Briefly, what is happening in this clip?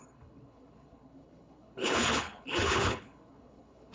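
Cordless drill driving screws through the dishwasher's mounting tabs into the cabinet wood.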